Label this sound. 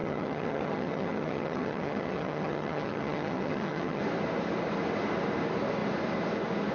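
lathe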